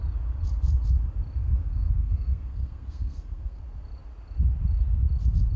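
A low, fluctuating rumble that drops away briefly past the middle. Over it an insect repeats a steady, pulsing high note, and short high chirps come in little groups of two or three, three times.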